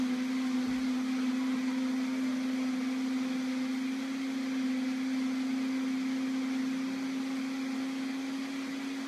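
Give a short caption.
Countertop blender running on its automatic program, puréeing tomatoes, dried tomatoes and garlic into a thick ketchup.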